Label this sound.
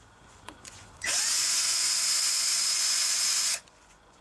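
cordless drill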